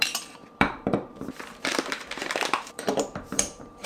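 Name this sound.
dishes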